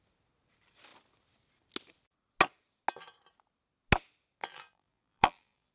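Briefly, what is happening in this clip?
Knife chopping on a wooden chopping board.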